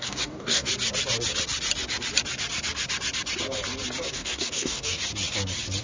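Rapid, even back-and-forth rubbing as a cloth is worked by hand over the surface of the Black Stone inside its silver frame. It starts in earnest just under a second in and runs without a break, with two small clicks around the two-second mark.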